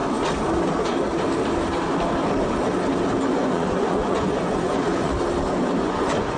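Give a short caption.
Small electric railway car running along its track.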